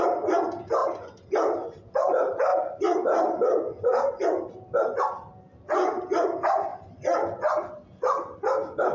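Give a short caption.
Dog barking in a shelter kennel.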